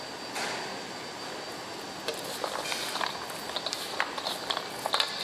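Chocolate-coated almonds being mixed with a spatula in melted chocolate, clicking and rattling against each other from about two and a half seconds in, over a steady hum.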